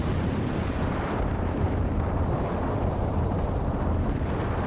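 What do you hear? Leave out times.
Heavy wind buffeting the microphone on a moving motorcycle at highway speed, with the engine and road noise running steadily underneath.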